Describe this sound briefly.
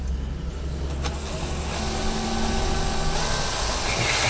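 Small handheld power tool's motor spinning a bobbin to wind enamelled copper wire into a motor coil.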